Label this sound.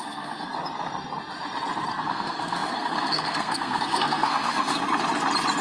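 construction machinery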